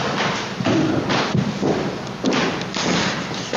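Footsteps and knocks on a wooden floor in a large room, with a sharp knock about one and a half seconds in, under faint indistinct off-microphone voices.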